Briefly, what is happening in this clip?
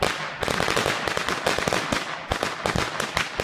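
A long string of firecrackers going off on the ground.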